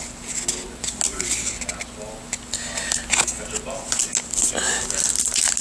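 Pokémon trading cards being handled and flicked through by hand: a scattered series of quick, sharp card snaps and slides, with some crinkling.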